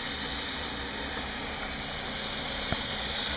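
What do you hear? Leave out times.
Small metal lathe in use: a few light metal clicks.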